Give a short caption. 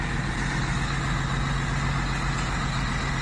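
Scania 113M 320 truck's straight-six diesel idling steadily close by.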